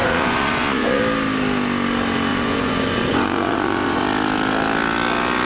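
Motorcycle engine running on the move, its pitch sinking slowly and then climbing again.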